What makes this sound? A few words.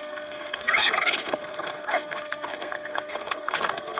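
plastic pipe fitting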